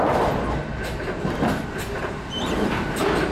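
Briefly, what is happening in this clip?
Automated board-handling and feeding line on a wood-processing machine running: planks knocking and clattering on the conveyors and feed rollers, irregular clacks over a steady machine rumble.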